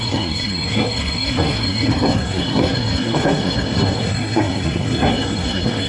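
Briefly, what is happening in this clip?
ED4M electric multiple unit running past a station platform.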